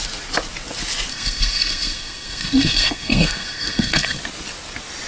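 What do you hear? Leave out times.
Scissors snipping the ends of fabric scraps tied onto a paper index card, among soft rustling of fabric and card; a few sharp clicks.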